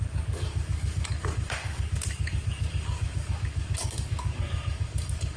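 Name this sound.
wire bending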